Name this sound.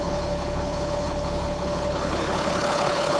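diesel engine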